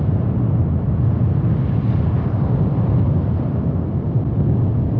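Space Shuttle Main Engine, a liquid-hydrogen and liquid-oxygen rocket engine, firing steadily on a static test stand: an unbroken deep rumble.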